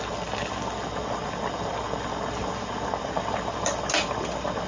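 A pot of bone broth boiling, a steady bubbling. About four seconds in come two sharp clinks of the plate against the metal strainer basket.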